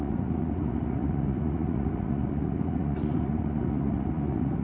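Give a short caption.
Steady cabin noise of a jet airliner in flight, heard from a window seat by the wing: a dense, low, unchanging drone of engines and airflow.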